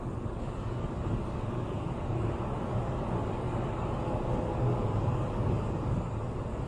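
Steady road and wind noise inside a car cabin at highway speed, a low rumble of tyres on the pavement. It grows a little louder midway as the car draws alongside and passes trucks in the next lane.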